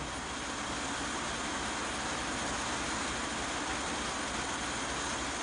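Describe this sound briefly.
Burmeister & Wain seven-cylinder two-stroke marine diesel (DM742 VT2BF90) running steadily at sea.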